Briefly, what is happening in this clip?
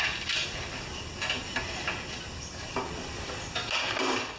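Scattered metal clinks and knocks from a wrench and loose parts while the last nut holding a pressure washer pump is taken off and the machine's frame is handled.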